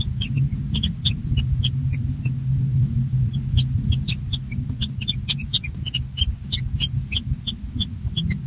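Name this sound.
nestling bird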